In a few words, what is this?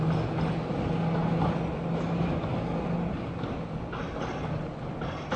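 tram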